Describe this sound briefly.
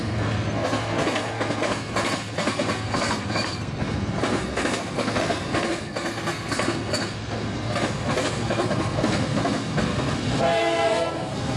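Freight cars rolling past close by, wheels clattering over the rail joints in a steady run of clicks.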